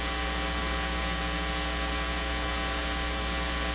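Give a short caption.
Steady electrical mains hum: a low drone with a buzz of many steady higher tones stacked above it.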